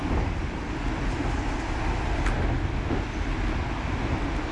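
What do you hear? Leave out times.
Street traffic heard from a moving bicycle: a steady rumble of wind and road noise on a handlebar-mounted action camera, with cars and buses running past.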